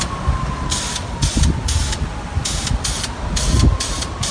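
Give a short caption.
Aerosol can of gray spray primer hissing, first in a run of short spurts.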